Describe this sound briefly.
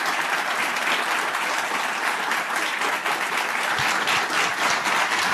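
Audience applauding.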